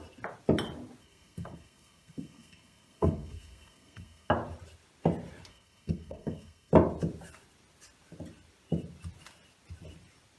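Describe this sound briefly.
Wooden rolling pin working stiff dough on a silicone pastry mat: a string of uneven knocks and thuds as the pin is pushed and set down.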